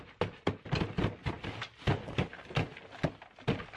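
Rapid, irregular pounding of hands and fists on a table heaped with food, about four hits a second, with food splattering.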